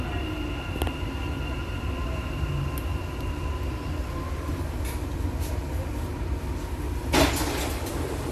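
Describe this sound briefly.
Dubai Metro train running, heard from inside the front car: a steady rumble of wheels on rail.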